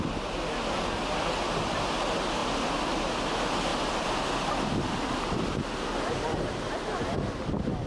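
Ship's wake churning behind the stern, a steady rushing hiss of foaming water, with wind buffeting the microphone.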